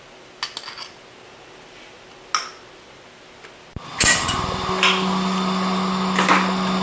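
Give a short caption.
Metal spoon clinking and scraping against a glass bowl and drinking glass while scooping whipped dalgona coffee onto milk: scattered light taps.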